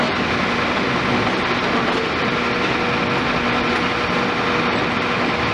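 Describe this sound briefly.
R68 subway train rolling slowly over the switches on an elevated line.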